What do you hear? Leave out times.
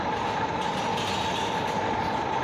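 Nut-and-screw-type plano milling machine running with a steady motor and gearing hum.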